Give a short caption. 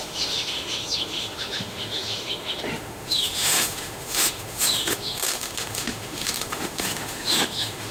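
Small birds chirping steadily in the background.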